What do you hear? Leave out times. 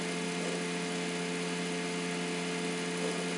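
Steady electrical hum with several fixed tones.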